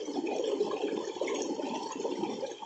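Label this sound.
waterfall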